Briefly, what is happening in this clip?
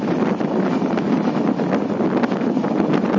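Steady running noise of a moving passenger train, heard from an open coach window: the wheels rolling on the rails with scattered faint clicks, mixed with wind on the microphone.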